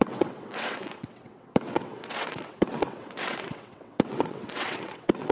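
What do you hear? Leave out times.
A fireworks compact cake of 47 shots in 30 and 50 mm calibres firing in sequence.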